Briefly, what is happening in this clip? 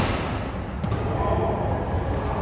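Badminton rackets striking a shuttlecock: a string of sharp cracks, about five.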